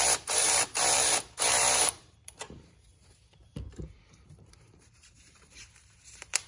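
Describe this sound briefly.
Cordless electric ratchet spinning in bursts as it runs down and snugs the T-bolt clamps on an intercooler pipe boot.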